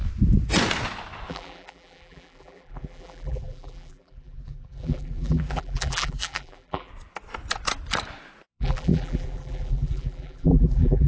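A single shotgun shot about half a second in, sharp and loud with a short fading tail. A run of softer clicks follows in the middle.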